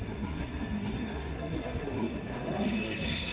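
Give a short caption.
Freight train rolling past with a steady low rumble.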